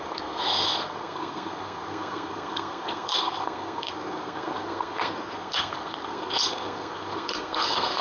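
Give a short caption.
Eating sounds of a person chewing spicy chicken feet and fried noodles eaten by hand, with many short, sharp, wet clicks scattered throughout.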